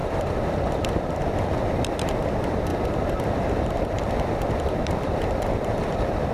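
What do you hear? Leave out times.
Steady rush of wind and road noise from a motorcycle cruising at highway speed.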